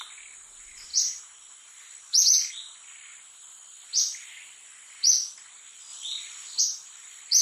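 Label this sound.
bird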